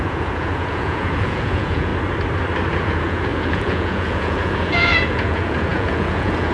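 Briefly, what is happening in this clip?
EP2K DC electric locomotive hauling a passenger train approaches with a steady low hum.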